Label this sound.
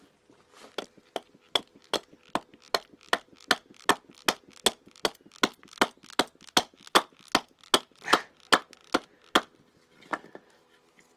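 wood chopping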